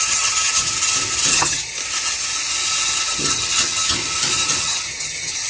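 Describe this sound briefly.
Cordless drill spinning a wire wheel brush against the scooter's transmission case gasket face, a steady scratchy scrubbing with the drill motor's whine.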